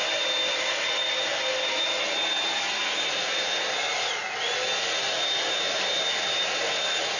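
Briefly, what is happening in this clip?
Revlon One-Step hair dryer and volumizer brush blowing steadily, a loud rush of air with a high motor whine.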